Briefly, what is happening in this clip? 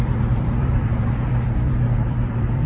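A steady low hum over a faint hiss, unchanging throughout.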